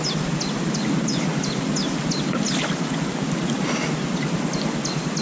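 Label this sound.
fish splash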